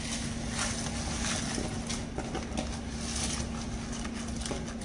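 Long-grain rice poured from a glass bowl into a pot of boiling water: an irregular patter of small ticks and taps over the hiss of the boil. A steady low hum runs underneath.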